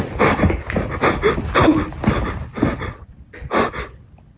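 A man breathing hard in quick, irregular gasps and pants, a few with a little voice in them.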